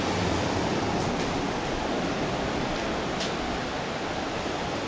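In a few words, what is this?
surf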